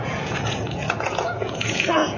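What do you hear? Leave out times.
A young child calling out in a high voice.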